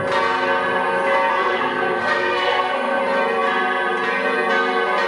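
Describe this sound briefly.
Several large swinging church bells ringing together in a peal, a dense, steady stream of overlapping strikes over many sustained, ringing tones.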